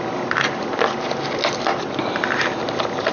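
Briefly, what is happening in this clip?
Foam adhesive dimensionals being peeled off their backing sheet and pressed onto small card-stock squares: light, irregular clicks, taps and paper rustles on a tabletop.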